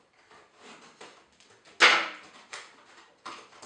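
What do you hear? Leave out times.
Cardboard headphone box being handled and opened: the tape along its top cut with a plastic tool and the lid flaps pulled open, giving a series of irregular scrapes, rubs and rustles.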